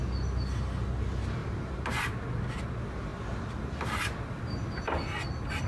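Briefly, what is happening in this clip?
Wooden scabbard halves being handled on a workbench: wood rubbing and sliding, with a dozen or so short knocks and taps scattered through.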